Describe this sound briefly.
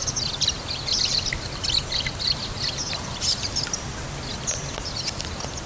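A large flock of small birds calling together: a dense, continuous chatter of short high chirps, faint, over a low steady hum.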